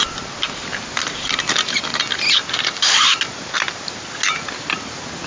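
Irregular sharp clicks and light knocks of things being handled by hand, with a short scraping rustle about two and a half seconds in.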